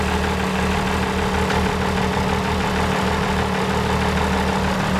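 Rat rod truck's twin-turbocharged diesel engine idling steadily.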